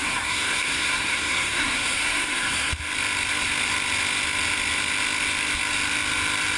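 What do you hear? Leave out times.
Racing go-kart engine running hard and steady at speed, heard close up from onboard the kart, its pitch wavering only a little.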